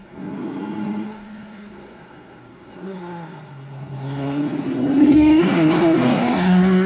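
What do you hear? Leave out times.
Rally car engine coming up to and through a tight bend, its note wavering up and down with the throttle as it gets louder.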